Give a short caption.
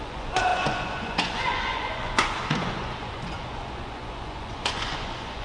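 Badminton rally.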